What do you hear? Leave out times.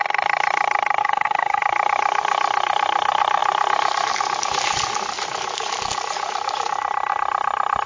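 Electric motors of RC scale crawler trucks whining steadily as they crawl, the pitch bending now and then with the throttle.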